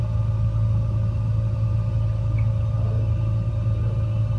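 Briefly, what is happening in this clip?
Gas fireplace running: a steady low hum and rumble from the burner and its fan.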